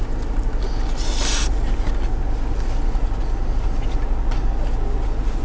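Eating sounds: two people chewing sandwiches, with a brief rustle of paper wrapping about a second in and a few small clicks. A steady low hum from the car cabin runs underneath.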